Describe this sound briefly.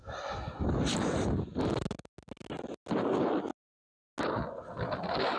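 Strong wind buffeting the microphone in loud, rough gusts, cut off abruptly by a few short dead silences.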